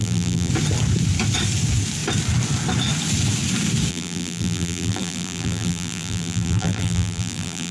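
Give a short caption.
Light clinks and scrapes of cutlery on dishes, scattered irregularly, over a fluctuating low rumble of wind on the microphone.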